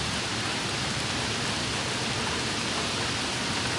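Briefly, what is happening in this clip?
Steady rain falling on wet pavement, an even hiss with no breaks or separate events.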